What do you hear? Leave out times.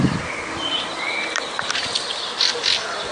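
Hens scratching and pecking in dry, pebbly soil: faint scrapes and rustles.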